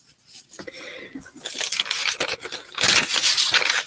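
Stiff paintbrush scrubbing over damp lined notebook paper: a dry, scratchy rasp of many quick short strokes. It starts about half a second in and grows louder and denser near the end, with the paper rustling as it is handled.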